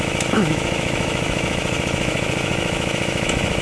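A small engine idling steadily, with an even, rapid pulse and a constant level.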